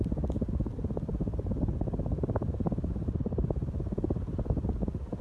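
Air pushed down by a ceiling fan's spinning blades buffeting the microphone held close beneath it, heard as a loud, uneven low rumble.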